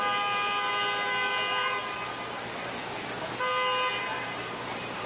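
Vehicle horn honking: one long steady blast of nearly two seconds, then a short toot about two seconds later, over steady background noise.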